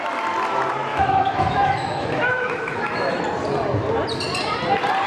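Live basketball game sound echoing in a gym: a crowd's chatter and shouts, with the ball bouncing on the court and sneakers squeaking.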